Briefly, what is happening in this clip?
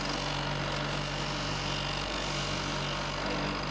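Small electric bench polisher running steadily.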